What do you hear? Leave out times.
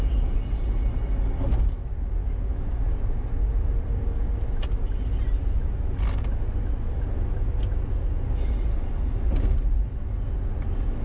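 Car cabin noise at highway cruising speed: a steady low rumble of tyres and engine, with a few short sharp knocks along the way.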